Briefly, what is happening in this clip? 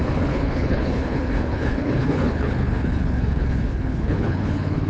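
Yamaha Tracer 700's parallel-twin engine heard from the rider's seat, its pitch falling and rising again several times as the throttle is eased and opened, over steady wind and road noise.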